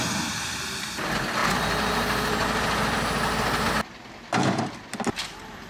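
A crane's engine running steadily at an excavation, a deeper rumble coming in about half a second in, then stopping abruptly about three and a half seconds in. After it, one short loud clatter and a few scattered knocks.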